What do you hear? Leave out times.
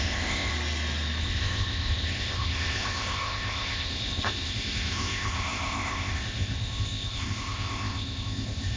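Steady low mechanical hum of an engine or machine running, with faint higher whining tones over it.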